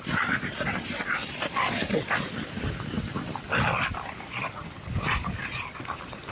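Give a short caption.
Huskies panting and scuffling in snow as they play-fight, with irregular short rustles and thuds.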